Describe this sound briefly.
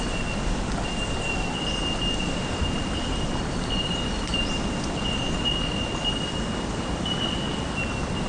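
Bush ambience: a continuous high-pitched insect tone with short breaks, over a low steady rumble.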